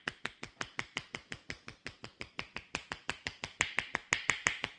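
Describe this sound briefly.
Head-massage tapping: palms pressed together with loosely joined fingers strike the scalp in a fast, even run of sharp clicks.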